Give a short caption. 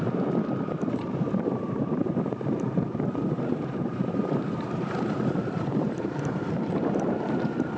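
Steady rushing of wind on the microphone.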